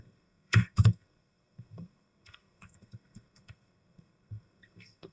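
Two sharp clicks about a third of a second apart, about half a second in, then faint scattered ticks: clicking at a computer's mouse and keys, otherwise near silence.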